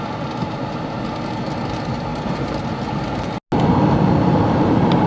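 Steady vehicle noise from a car driving on the road, heard from inside the cabin. It drops out for a moment about three and a half seconds in and comes back louder.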